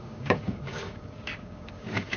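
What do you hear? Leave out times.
Chef's knife cutting fish fillets on a cutting board: short knocks of the blade against the board at an irregular pace.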